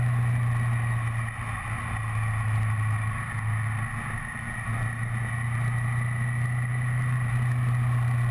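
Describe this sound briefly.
Ducati ST4S's 90-degree V-twin engine running under way, heard from a camera mounted on the bike.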